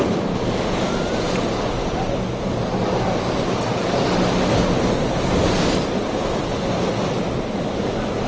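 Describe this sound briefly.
Several outboard motors droning steadily as a boat runs through rough surf, with the hiss and crash of breaking water and wind buffeting the microphone.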